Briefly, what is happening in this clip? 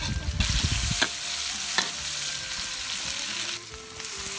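Food frying in hot oil in an iron wok, sizzling steadily while a metal spatula stirs and scrapes the pan.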